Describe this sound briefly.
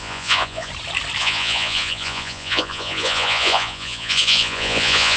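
Shallow canal water sloshing and trickling as a hooked blade is worked through a pile of straw heaped over it, with a few sharp clicks.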